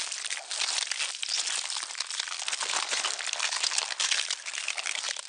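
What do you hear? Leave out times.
Ant swarm heard close up and amplified: a dense, continuous crackling made of many tiny clicks, as of a colony chewing.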